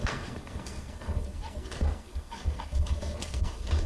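Small dogs' claws clicking irregularly on a hardwood floor as they trot along, with scattered low thumps underneath.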